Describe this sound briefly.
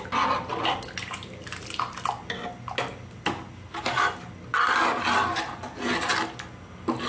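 Metal ladle stirring thin sambar in a metal pot: irregular scrapes and light clinks against the pot, with the liquid sloshing and pouring back off the ladle.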